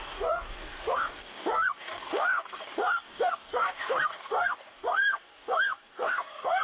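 A turkey calling: a long run of short yelps, each rising and falling in pitch, about two to three a second and getting slightly quicker. Splashing water under the first couple of seconds.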